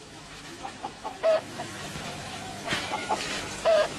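Chicken clucking faintly: a few short, scattered clucks, the clearest about one and a half seconds in and just before the end.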